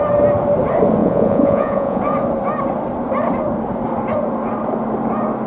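Beagles baying on a rabbit's scent trail: a string of short, repeated pitched barks and yelps, about two a second.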